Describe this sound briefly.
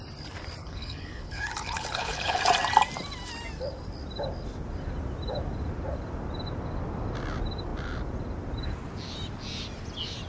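Several cats meowing.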